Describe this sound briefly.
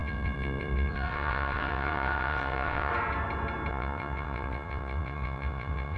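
Locomotive air horn blowing the grade-crossing signal, long, long, short, long, over the rumble of a train that grows louder, passes, and fades after the last blast.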